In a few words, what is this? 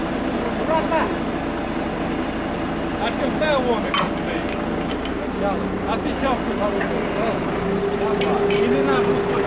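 truck crane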